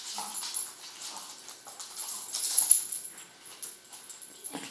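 Irregular clicking and scrabbling of an Amstaff's and a chihuahua's claws on a hardwood floor as the dogs move about, with a short thud near the end.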